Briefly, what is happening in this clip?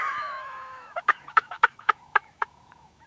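Animal calls.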